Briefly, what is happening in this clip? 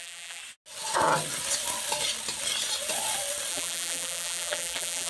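Dried kachki fish with onion and green chilli sizzling in hot oil in a metal karai, with a metal spatula stirring and scraping against the pan.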